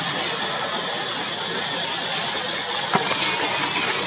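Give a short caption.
Steady background hiss with no distinct source.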